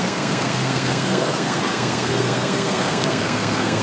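Steady, even hiss of light rain falling.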